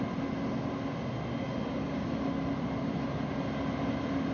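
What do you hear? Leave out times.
Diesel engine of a 2007 Peterbilt 340 crane truck running steadily, powering the hydraulics of its 26-ton crane as the boom extends and the hook rises. It is a steady hum at one pitch with fainter, higher steady whines above it.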